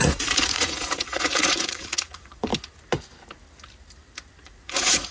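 Crinkling and rustling of a cup ramen container and its wrapping being handled, in short bursts with a few light clicks and taps between them.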